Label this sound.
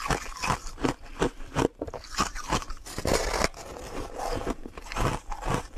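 ice eating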